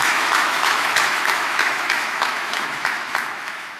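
Large audience applauding, a dense even clapping that fades away toward the end.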